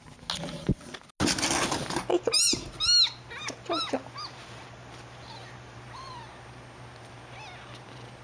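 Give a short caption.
Newborn kitten mewing.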